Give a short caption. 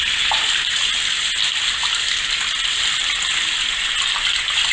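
Bathroom sink tap turned on and running, its stream splashing into the basin. The sound swells and changes as hair strands are rinsed under it to wash out toner.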